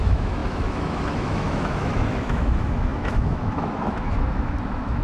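Prague tram and street noise, a steady low rumble with a faint falling whine dying away just after the start and one sharp click about three seconds in.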